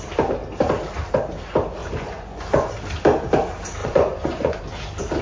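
Raw chicken pieces being mixed by hand with spice powders and vinegar in a bowl: wet mixing strokes at an even pace of about two a second, with a light knock of the bowl on some strokes.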